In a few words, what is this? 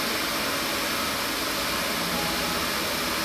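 pastel pencil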